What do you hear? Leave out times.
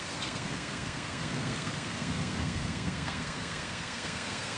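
A rain and small-hail shower hissing steadily on the street and the parked cars.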